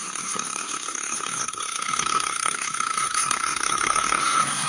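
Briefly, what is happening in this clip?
Clockwork wind-up motor of a tin toy robot pushing a cart, whirring steadily as the toy runs across a hardwood floor.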